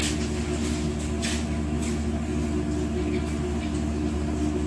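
Steady low drone of a ferry's engines and machinery, heard on deck, with several held low tones that do not change.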